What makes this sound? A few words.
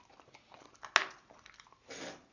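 dog chewing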